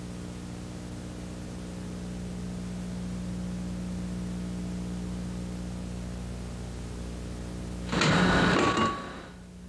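Steady low hum and hiss of an old video recording, broken about eight seconds in by a loud burst of noise lasting under a second, with a shorter second burst right after.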